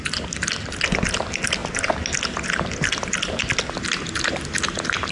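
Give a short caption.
Shih Tzu lapping a thin liquid from a small ceramic bowl.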